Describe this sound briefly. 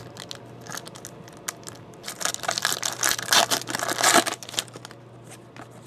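Foil wrappers of Topps Chrome baseball card packs being torn open and crinkled.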